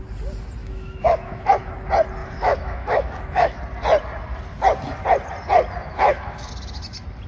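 An animal giving a quick series of about eleven short, evenly spaced calls, roughly two a second, lasting about five seconds.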